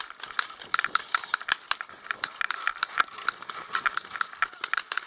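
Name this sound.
paintball marker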